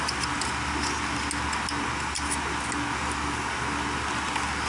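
A few light, scattered clicks of small metal parts being handled by hand at the back of an alternator while cables and a terminal nut are fitted, over a steady low hum.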